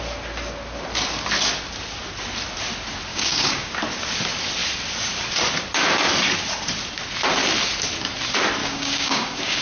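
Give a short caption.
Cardboard boxes and plastic-bagged parts handled on a stainless steel table: scattered knocks and rustling.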